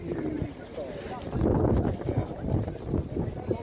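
Indistinct voices and shouts of players and spectators, with wind noise on the phone's microphone and a louder burst a little before the middle.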